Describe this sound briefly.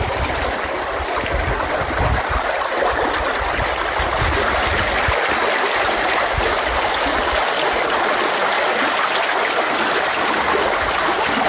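Shallow stream running over stones: a steady rushing babble.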